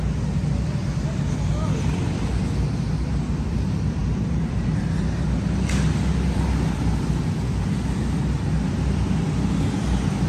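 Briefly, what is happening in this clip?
Go-karts running laps of an indoor track: a steady low rumble fills the hall, and a few brief rising and falling high sounds come as karts pass near.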